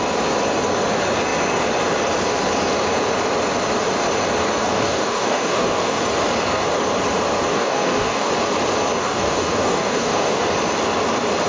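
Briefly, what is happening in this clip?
Jet engine running steadily at idle: a constant rushing noise with a thin high whine over it.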